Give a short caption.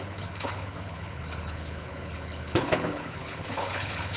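Hydraulic excavator with a demolition crusher jaw breaking up a reinforced-concrete building frame.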